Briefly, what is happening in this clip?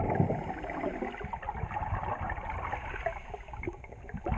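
Scuba regulator breathing underwater.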